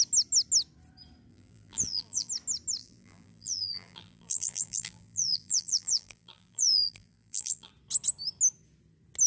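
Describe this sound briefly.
A kolibri daun (sunbird) singing a string of high, thin, falling notes.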